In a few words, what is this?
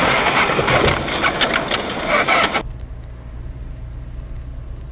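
car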